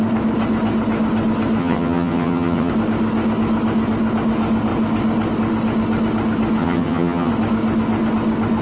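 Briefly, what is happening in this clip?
Boat engine running steadily, a constant drone with an even pitch.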